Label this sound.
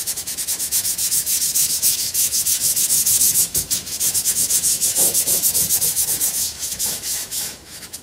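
charcoal on paper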